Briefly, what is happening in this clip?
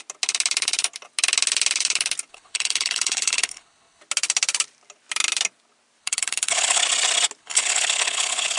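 Chisel and carving knife shaving a wooden handle held in a vise.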